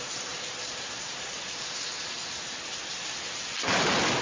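Heavy rain pouring steadily, then about four seconds in a sudden, loud thunderclap from a lightning strike very close by.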